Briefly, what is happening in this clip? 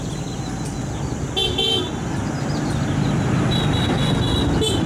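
Street ambience with a steady rumble of passing traffic.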